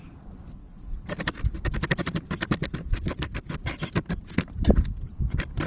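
Brass gas fitting being tightened onto a black iron pipe elbow with a pliers wrench: a rapid run of sharp metal clicks and scrapes that starts about a second in.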